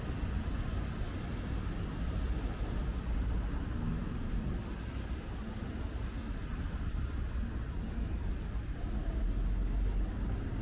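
Rain and city street traffic: a steady hiss with a low rumble underneath, unchanging throughout.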